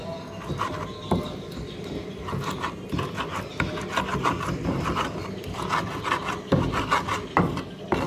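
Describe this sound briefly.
Stone pestle grinding chili paste in a clay mortar (Indonesian ulekan and cobek): fast, irregular scraping and rubbing strokes of stone against clay, one after another.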